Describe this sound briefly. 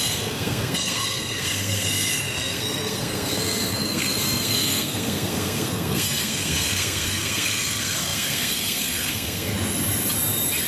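Norfolk Southern freight train of double-stack container cars rolling past. A steady loud rumble of wheels on rail runs throughout.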